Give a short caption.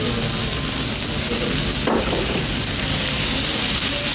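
Thin slices of beef sizzling steadily on a hot teppanyaki griddle.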